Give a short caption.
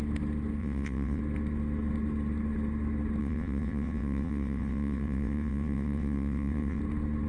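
Jet boat's Mercury SportJet 240 jet drive running at a steady pitch as the boat cruises, a constant engine hum with no change in speed.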